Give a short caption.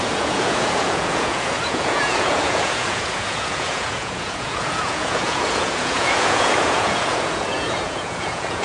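Ocean surf washing onto a beach.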